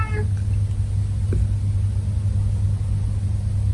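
A steady low hum throughout, with the end of a domestic cat's meow in the first half second and a faint click about one and a half seconds in.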